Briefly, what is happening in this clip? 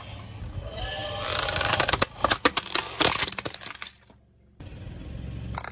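Brittle things crunching, cracking and snapping as a car tyre rolls over and crushes them. The sound comes in four dense runs of sharp cracks with short breaks between them.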